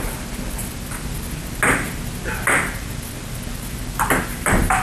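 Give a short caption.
Table tennis ball clicking off the paddles and the table in a rally.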